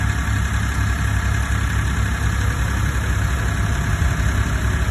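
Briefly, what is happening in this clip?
Tata Hitachi Zaxis 120H excavator's diesel engine running steadily while the machine works a heavy boulder, with a few sharp knocks.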